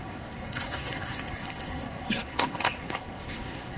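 Camp cooking sounds: liquid being stirred or poured, with a few sharp clicks about two and a half seconds in, the two loudest close together.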